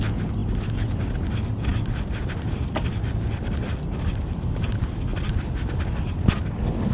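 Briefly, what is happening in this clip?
Wind buffeting the microphone of a body-worn action camera, a steady low rumble, with irregular rubbing and scuffing from walking.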